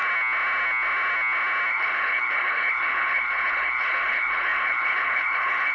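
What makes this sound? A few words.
buzz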